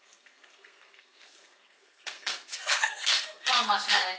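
About two seconds of quiet room, then a run of sharp hand claps and palm-on-palm slaps from a clapping game, with voices chanting and calling along over them.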